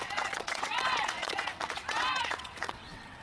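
Young players cheering together in three high-pitched, rising-and-falling shouts about a second apart, with clapping.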